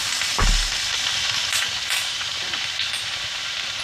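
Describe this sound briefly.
Steak frying in a hot cast iron pan on a wood stove, sizzling steadily, with scattered sharp pops.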